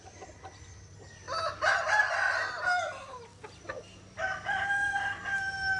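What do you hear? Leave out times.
Vietnamese bantam (gà tre) roosters crowing again and again, one short crow after another.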